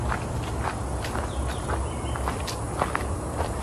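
Footsteps of people walking on a dirt path strewn with dry leaves: light, irregular crunching steps, a few each second.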